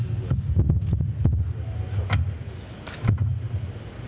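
Low rumble with irregular knocks and clicks, the sound of handling and bumping close to a microphone.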